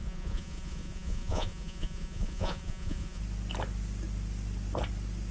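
A person gulping a drink from a glass, four swallows about a second apart, over a steady low hum.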